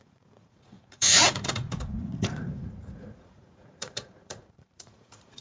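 Hands working a carburetor's throttle linkage to hold it wide open: a sharp clatter about a second in, trailing off into smaller clicks, then scattered light clicks.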